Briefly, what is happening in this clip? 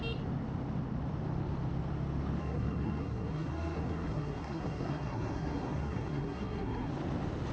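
Motorcycle engine running steadily under way, with wind and road noise.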